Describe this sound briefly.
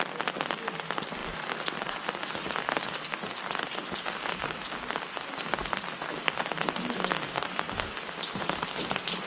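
Steady rain drumming on an umbrella held overhead: an even hiss crowded with sharp, close drop ticks, with a few soft low thumps.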